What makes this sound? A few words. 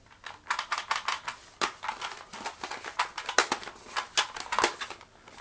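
toy gun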